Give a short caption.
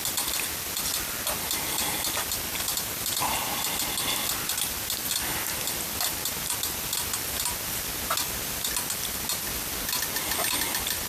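Bulgogi beef frying on an electric hot plate.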